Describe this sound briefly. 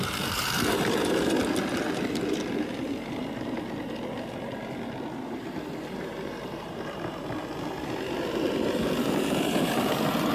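Hornby Dublo 00 gauge model trains running on the track: a continuous motor whirr and wheel rumble that grows louder and fades several times as the trains pass close by.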